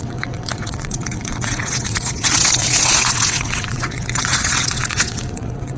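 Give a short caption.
Rustling and crinkling as a hand pushes through the stiff plastic needles and decorations of a small artificial Christmas tree.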